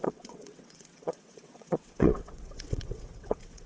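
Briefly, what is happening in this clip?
Water splashing and sloshing in irregular bursts.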